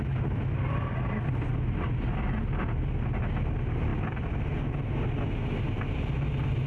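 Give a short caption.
Turboprop airliner's engine and propeller heard from inside the cabin, a loud steady drone with a strong low hum, as the aircraft rolls along the runway.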